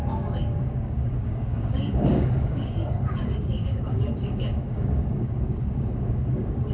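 Steady low running rumble of a Kintetsu 22600 series electric train at speed, heard from inside its passenger cabin, with a brief louder whoosh a little under two seconds in.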